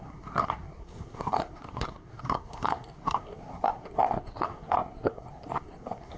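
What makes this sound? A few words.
chips crunching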